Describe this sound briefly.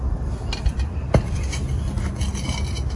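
Light metallic clinks of steel tongs and crucible being handled while molten aluminum is poured into ingot molds.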